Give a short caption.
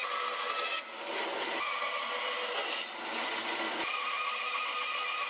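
Bandsaw cutting through a block of wood.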